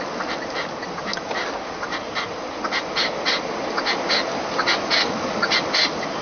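Red-legged partridge calling: a run of short clucking notes, sparse at first, then quicker and louder from about two and a half seconds in, at roughly three or four a second.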